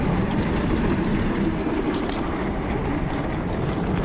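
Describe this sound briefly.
Fat 27.5 x 3 inch tyres of a rigid mountain bike rolling over a dirt singletrack, a steady low rumble and hiss, with a few short clicks and rattles from the bike.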